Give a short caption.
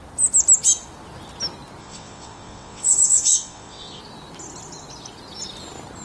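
Several small songbirds chirping and calling.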